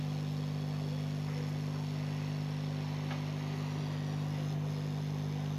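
Steady electric motor hum, even in pitch and level, with a faint tick about three seconds in.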